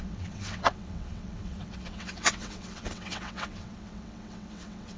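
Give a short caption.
Light handling of EVA foam sheets and a paper pattern, with scattered soft taps and the scratch of a marker.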